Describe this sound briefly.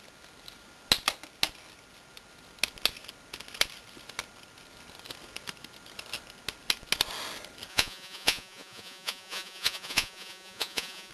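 Plastic prism segments of a Rubik's Twist (Rubik's Snake) puzzle being twisted rapidly through a solve: an irregular run of sharp clicks as the segments snap into position.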